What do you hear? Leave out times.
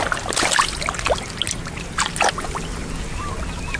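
Hands digging and groping in shallow muddy water, giving scattered wet squelches and small splashes.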